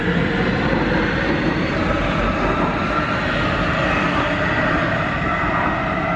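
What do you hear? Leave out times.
Warsaw Metro train pulling out of a platform.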